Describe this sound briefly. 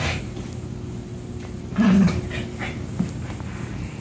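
Two dogs, an Icelandic Sheepdog puppy and a bichon-poodle mix, play-wrestling, with a series of short low grumbling vocalisations, about six of them.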